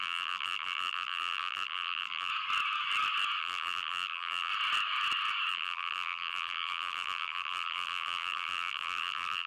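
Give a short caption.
A dense chorus of khiat i-mo frogs: males calling for mates after rain. Many overlapping calls run on without a break.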